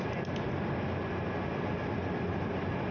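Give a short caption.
Loud, steady drone of a ship's engine-room machinery, with a constant high whine running over the low rumble.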